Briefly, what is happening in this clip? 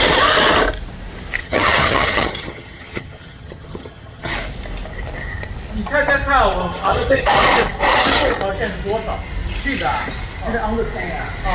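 Electric RC rock crawlers working over rock and dry leaves: a thin, high motor whine coming and going, with tires scraping and crunching on stone. Quiet voices come in now and then.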